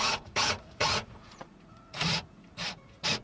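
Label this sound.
scraping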